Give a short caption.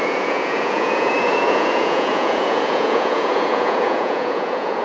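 CTA 5000 Series rapid-transit train pulling out of the station.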